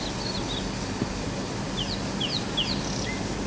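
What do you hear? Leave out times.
Natural bush ambience: birds chirping and twittering over a steady background hiss.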